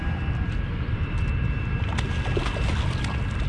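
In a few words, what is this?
fish splashing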